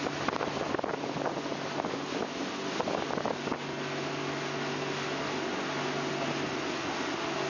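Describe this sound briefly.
Speedboat under way at speed: the engine's steady drone under the rush of water and spray from the wake.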